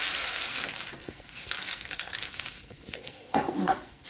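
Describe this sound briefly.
Bird seed poured from a cup into a rolled-paper funnel and down into a plastic bottle.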